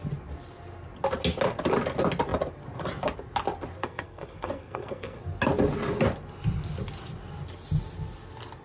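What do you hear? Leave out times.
Paper and sticker backing crinkling and rustling in the hands, with small clicks and taps.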